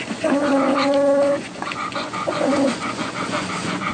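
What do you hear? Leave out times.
Fifteen-day-old collie puppies whining.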